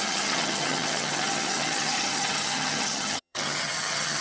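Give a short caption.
Rotary hard-surface cleaner with vacuum recovery running over wet brick pavers: a steady, loud hiss of spinning water jets and suction, with a faint whine underneath.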